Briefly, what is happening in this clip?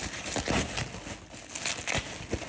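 Plastic bubble wrap crinkling and crackling as it is cut with scissors and pulled open by hand, a dense run of irregular sharp crackles.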